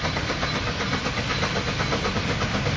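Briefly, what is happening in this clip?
1945 Franco-Belge 0-4-0 narrow-gauge steam locomotive running with its train of wagons, growing steadily louder as it approaches and passes close by.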